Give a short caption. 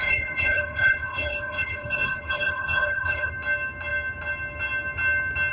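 Railroad crossing warning bell ringing continuously in rapid, even dings while the crossing signals flash. The crossing is activated with no train present: a signal malfunction.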